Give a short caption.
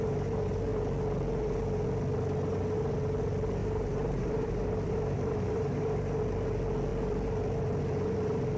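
Passenger ferry's engine running steadily at cruising speed: a loud, unchanging drone with a strong steady tone, over the rush of the churning wake.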